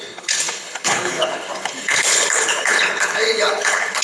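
Indoor court shoes squeaking on a sports hall floor, with several sharp knocks about two seconds in and players' voices in the large hall.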